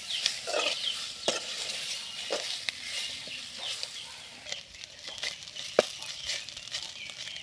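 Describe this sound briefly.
Metal spatula scraping and knocking against a steel kadai as drumstick leaves and eggs are stir-fried over a wood fire.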